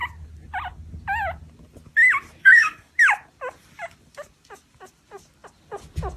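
Newborn miniature Schnauzer puppy whimpering: a string of short, high, squeaky cries, the three loudest around the middle, then quicker, shorter cries that slide down in pitch.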